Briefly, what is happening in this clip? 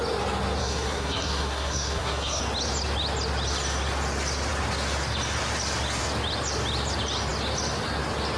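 Outdoor woodland ambience: a steady low background rumble with many short, high bird chirps scattered through it.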